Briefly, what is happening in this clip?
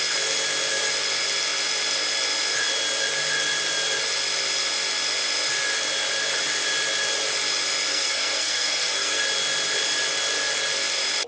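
Belt grinder running steadily as a sword blade is ground on its abrasive belt.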